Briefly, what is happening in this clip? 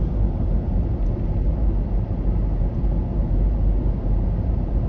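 A car driving along a road, heard from inside: steady low tyre and road rumble with a low engine drone.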